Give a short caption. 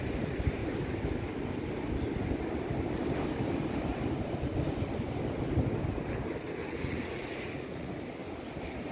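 Sea waves surging and washing over a rocky shore, a steady wash of surf.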